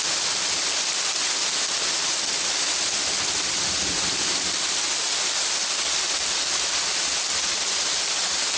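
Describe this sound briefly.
Steady, even hiss of rain falling.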